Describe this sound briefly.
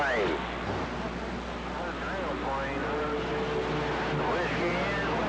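10-meter radio receiver's speaker hissing with band static, faint voices of distant stations drifting in and out under the noise. A few short steady whistling tones come and go.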